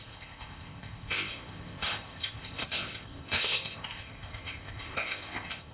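Sharp metal clinks and knocks, about five loud ones in a couple of seconds, as steel wire spokes are worked loose from a TVS 50 moped's wheel hub. A steady low hum runs underneath.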